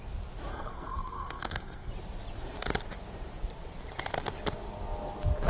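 Sharp scissors snipping through a hen's long flight feathers to clip her wing: several quiet, crisp cuts at irregular intervals.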